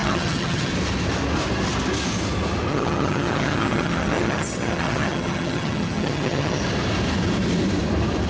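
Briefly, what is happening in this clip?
Freight cars of a long mixed freight train (covered hoppers, tank cars and boxcars) rolling steadily past, a continuous rumble and clatter of steel wheels on the rails.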